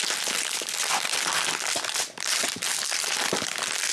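Foil blind bag crinkling loudly as hands tear it open and pull a plush toy out, with a brief pause about two seconds in.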